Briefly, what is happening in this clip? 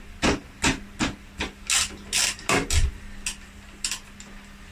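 Socket ratchet clicking in short irregular runs as 12 mm bolts are undone.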